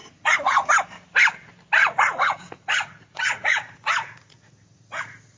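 A dog barking repeatedly, about a dozen short barks in quick clusters of two or three.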